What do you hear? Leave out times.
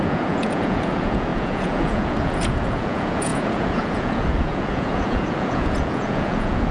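Steady rushing of a river flowing over shallow riffles, with a few faint light clicks scattered through.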